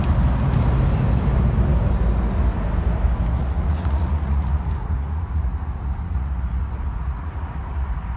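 The Claas Arion 650's 6.8-litre six-cylinder diesel engine idling with a steady low rumble, growing a little quieter in the last few seconds.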